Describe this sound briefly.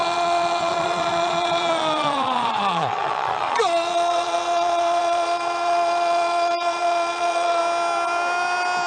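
Male football commentator's drawn-out "goool" shout for a goal.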